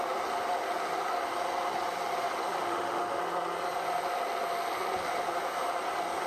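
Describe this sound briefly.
KitchenAid 2-speed hand blender running at speed 2, whipping cold heavy cream in its plastic beaker.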